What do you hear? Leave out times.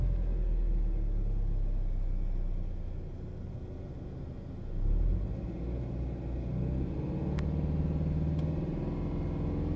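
Subaru Impreza 2.5GT tS turbocharged 2.5-litre flat-four engine, heard from inside the cabin, fast-idling just after a start.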